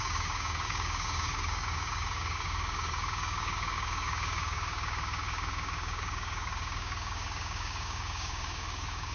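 Swaraj 735FE tractor's diesel engine running steadily, a low even throb, with a steady high hiss over it.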